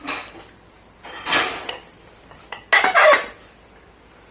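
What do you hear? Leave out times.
Tableware being handled: white serving dishes, plates and a glass bowl set down and shifted on a table, giving irregular clinks and knocks.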